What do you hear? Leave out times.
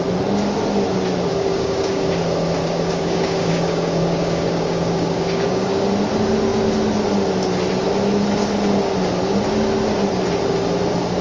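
Gillig Phantom transit bus's Detroit Diesel Series 50 engine droning at low speed, heard from inside the bus. Its pitch rises and settles a few times with light throttle, and a few faint rattles come through.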